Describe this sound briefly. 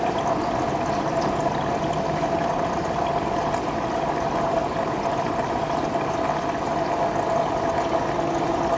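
Steady hum and water noise of an aquarium's pump or filter running, with a constant whine over it.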